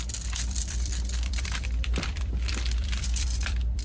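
Rustling and crinkling of items being handled, with scattered small clicks, over a steady low hum.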